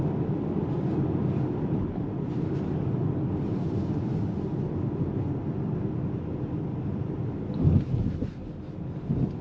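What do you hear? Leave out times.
Road and tyre rumble heard inside the cabin of a Polestar 2 Long Range Dual Motor electric car driving at town speed, steady throughout.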